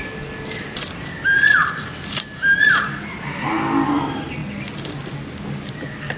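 Two short, high animal calls about a second apart, each holding its pitch and then dropping. Under them come the scrape and tick of fish scales being scraped off against an upright blade.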